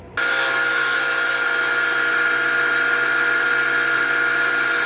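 Wood lathe running at steady speed with a constant whine of several tones, a mesquite vase spinning while it is sanded to take out black ebonizing marks. The sound starts abruptly about half a second in.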